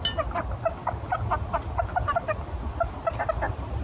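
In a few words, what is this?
chicken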